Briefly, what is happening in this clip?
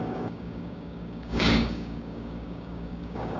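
Sharp impact thuds from a martial-arts demonstration.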